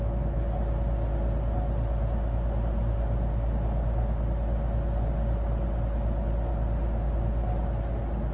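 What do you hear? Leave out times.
Old crawler crane's engine running steadily as it lowers a narrowboat on its slings.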